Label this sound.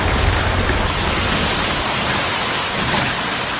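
water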